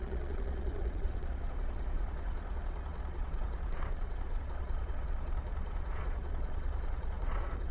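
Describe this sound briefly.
Caterpillar D7 3T crawler dozer's engine running steadily.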